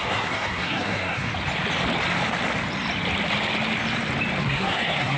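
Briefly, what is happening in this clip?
Light waves lapping steadily at a reservoir shore, a soft continuous wash of water.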